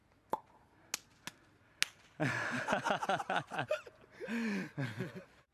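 Four short, sharp clicks spread over the first two seconds, then a man's voice, loud, for about three seconds.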